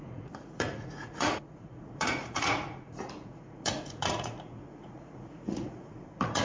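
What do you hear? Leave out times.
Plastic and metal motorcycle headlight parts knocking and clattering into a plastic tub, a string of sharp clunks.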